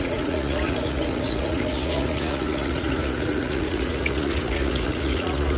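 Large-scale garden railway train running on outdoor track: a steady rolling rush of wheels on rail, with a low rumble growing near the end.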